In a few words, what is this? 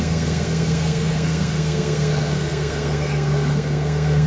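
engine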